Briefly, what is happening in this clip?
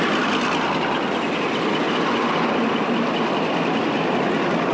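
Class 52 'Western' diesel-hydraulic locomotive hauling a train in.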